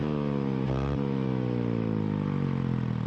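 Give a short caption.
Honda Beat scooter's stock single-cylinder engine running through a Black Devil aftermarket racing exhaust.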